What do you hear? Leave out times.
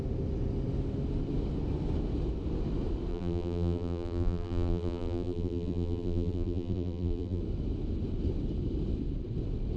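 Honda CB600F Hornet's inline-four engine under way, heard through heavy wind and road noise on a helmet-mounted camera. Late on it accelerates hard: the revs climb, drop at a gear change and climb again.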